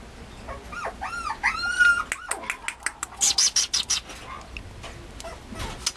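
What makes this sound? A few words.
puppy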